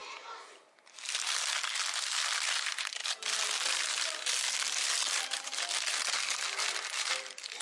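McDonald's paper burger wrapper being unfolded and crinkled by hand, a loud dense crackle that starts about half a second in and runs until the bun is uncovered near the end. Faint voices sound beneath it.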